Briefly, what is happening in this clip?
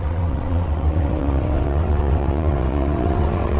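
BMW E90 M3's 4.0-litre V8 pulling under acceleration.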